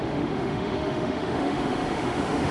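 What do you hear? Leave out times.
Metro train pulling into an underground station and braking to a stop.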